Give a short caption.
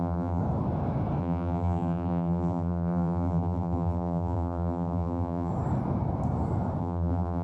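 Steady rush of a broad, free-flowing river, an even low noise without pauses, with a few faint high bird chirps over it.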